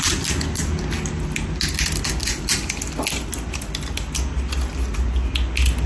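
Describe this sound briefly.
Brittle shells of ripe tamarind pods cracking and snapping as they are peeled by hand, in two runs of sharp crackles.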